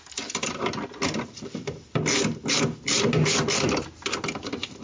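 Irregular scraping and rubbing of a gloved hand and tool against the throttle pedal bracket in a Suzuki Samurai footwell, as the pedal stop is adjusted. The strokes come short and quick, one after another.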